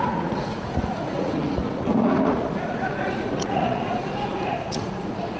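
Shouts from players and onlookers across an open football ground over a thin background: a short call at the start, and a louder burst of voices about two and a half seconds in.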